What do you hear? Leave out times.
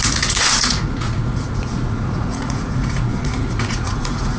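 Hockey trading cards and their plastic packaging being handled.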